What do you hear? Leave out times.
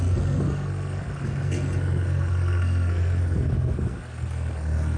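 Bernards W1050C compact wheel loader's engine running and revving as the machine drives and raises its loader arm, its note stepping up and down.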